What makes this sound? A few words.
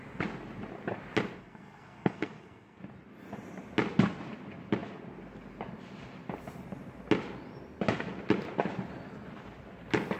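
fireworks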